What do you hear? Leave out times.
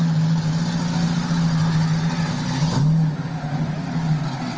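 Chevrolet LS3 V8 in a BMW E30 M3 drift car running steadily at idle.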